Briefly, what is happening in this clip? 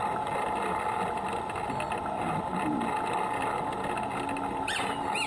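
A vehicle's engine running steadily as it rolls along at walking pace.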